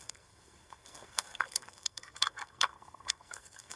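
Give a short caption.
Gloved hands strapping a trail camera to a tree trunk: rustling of clothing and strap with irregular sharp clicks and scrapes.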